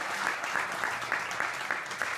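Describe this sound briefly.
Small audience clapping.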